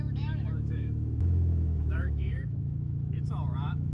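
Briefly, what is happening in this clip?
1971 VW Beetle's air-cooled flat-four engine running as the car drives, rising and falling in pitch several times as it revs and shifts. It is heard partly inside the cabin and partly from outside as the car passes.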